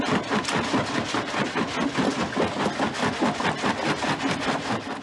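Jaw-type stone crusher running, rock cracking and grinding between its ridged jaw plates: a dense clatter of rapid cracks over a steady mechanical hum.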